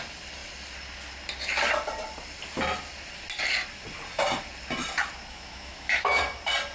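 A metal spoon scrapes and stirs rice vermicelli and vegetables in a hot wok, with sizzling frying beneath it. The scrapes come at irregular intervals, and the loudest is about six seconds in.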